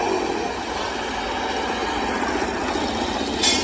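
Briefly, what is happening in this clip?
Motor vehicle engine running: a low, steady rumble with a fast pulse.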